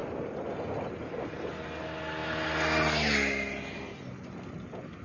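A motor vehicle driving past on the road, its engine note growing louder, peaking about two and a half seconds in, then dropping in pitch as it moves away.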